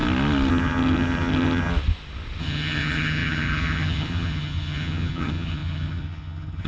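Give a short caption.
A 2013 Suzuki RM-Z450's four-stroke single-cylinder engine under hard riding, its pitch rising and falling with throttle and gear changes, as heard from the rider's onboard camera.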